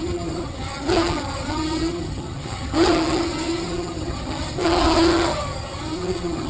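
Small quadcopter's propellers buzzing in flight, a thin whine whose pitch wavers up and down with throttle. It swells louder about every two seconds.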